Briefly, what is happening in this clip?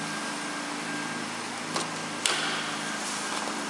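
Mazda 323F BA's KL-ZE 2.5-litre V6 engine idling steadily.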